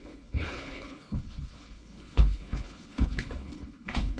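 Footsteps: five dull thumps about a second apart.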